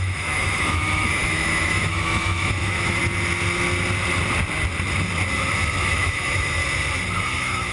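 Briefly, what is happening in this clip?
Racing go-kart engine at race pace, heard on board: the engine note drops several times as the kart slows for corners and climbs again as it accelerates out.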